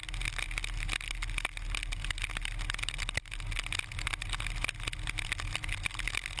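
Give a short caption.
Harley-Davidson motorcycle's V-twin engine running steadily at highway cruising speed, its low rumble mixed with constant wind and rain noise.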